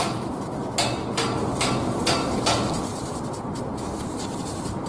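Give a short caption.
A hand file rasps in quick repeated strokes.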